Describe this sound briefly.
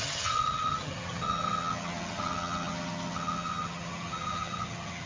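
Cat 966H wheel loader's diesel engine working under load, revving up and holding as it pushes rock.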